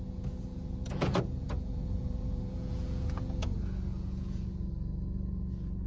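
Car cabin with the engine running, a steady low hum. A short cluster of clicks and knocks about a second in is the loudest sound, with a few single clicks later.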